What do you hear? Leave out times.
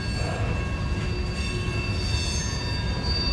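Freight train rolling past with a steady rumble, its wheels squealing on the rails in several high steady tones.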